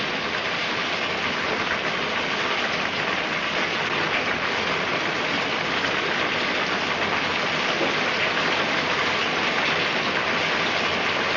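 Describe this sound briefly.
Heavy rain pouring down steadily, a dense downpour.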